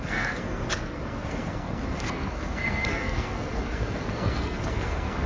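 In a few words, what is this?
bird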